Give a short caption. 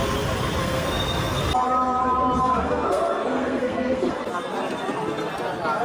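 Crowd chatter outdoors over a low rumble from slow-moving cars.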